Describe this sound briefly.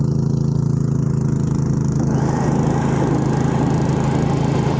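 Snow blowers running steadily while clearing deep snow.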